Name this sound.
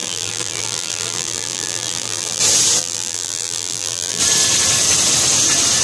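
frying food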